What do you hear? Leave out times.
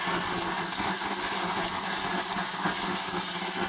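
Steady drone and hiss of a moving vehicle.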